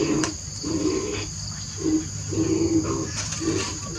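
Insects droning steadily at a high pitch, with a repeated low-pitched animal call or coo about once a second.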